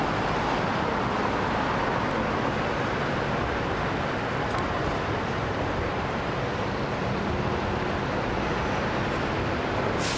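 Intersection traffic: cars, a city bus and a low-floor tram passing, a steady mix of engine hum and tyre noise, with a short hiss near the end.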